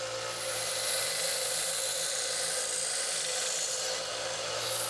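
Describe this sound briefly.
A 1-inch by 30-inch belt and 5-inch disc combination sander runs with a steady hum while a wooden handle is pressed against it, grinding and hissing as the wood is shaped.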